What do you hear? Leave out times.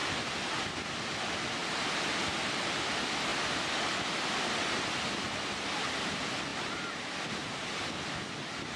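Burney Falls waterfall: a steady, loud rush of falling water crashing onto rocks and into the pool below.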